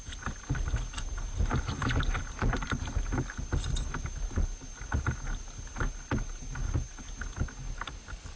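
Irregular knocks and taps on a plastic fishing kayak's hull and fittings while a string of horse mackerel on a sabiki rig is reeled in and swung aboard, over a low wind rumble on the microphone. A faint steady high whine runs until shortly before the end.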